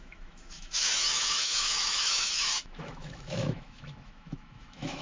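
Aerosol can of spray adhesive hissing in one steady spray for about two seconds, then cutting off. A couple of shorter, softer noises follow.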